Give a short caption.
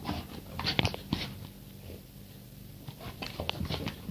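A dog at play with a toy, making short snorts and sniffs mixed with irregular bumps and knocks.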